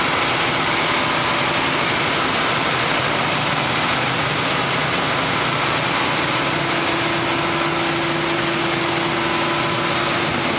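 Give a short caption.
Diesel machinery running at a steady speed in a tugboat's engine room.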